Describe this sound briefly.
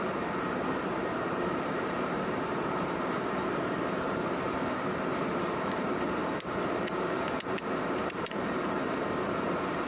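ZENNO SS40E brushless tubular motors running with a steady hum as they lower motorized wooden venetian blinds.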